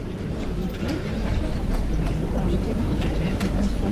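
Concert-hall audience murmuring, with scattered small clicks and knocks over a low steady hum.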